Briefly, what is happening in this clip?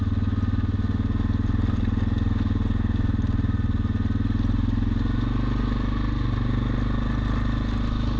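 ATV engine running steadily as the quad rolls slowly over a dry creek bed, its tyres crunching on loose gravel and rocks.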